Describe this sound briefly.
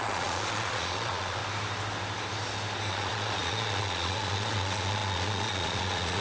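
Diesel freight train approaching, its engine hum growing louder.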